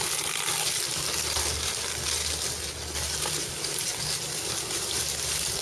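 Dry leaf litter rustling and crackling as a large goanna crawls through it: a steady run of small crackles with a few sharper snaps.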